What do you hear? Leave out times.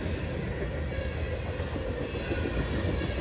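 Manifest freight train rolling past, its steel wheels clacking over the rail joints in a continuous loud rumble that swells and eases a little in level.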